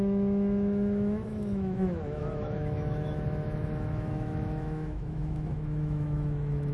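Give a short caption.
Car engine heard from inside the cabin, pulling hard at full throttle in a roll race.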